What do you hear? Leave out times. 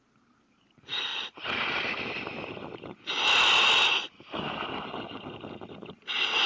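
A surface-supplied diver breathing steadily into his helmet, heard over the dive radio.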